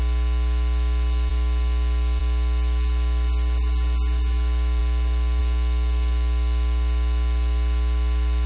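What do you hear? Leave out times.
Loud, steady electrical mains hum: a low, constant buzz with a stack of steady overtones above it that stays unchanged throughout.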